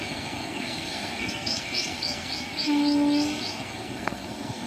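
A horn, most likely a train horn, sounds once as a steady tone for under a second, about three seconds in. Around it a bird gives a run of quick rising chirps, about four a second, over a steady background hiss.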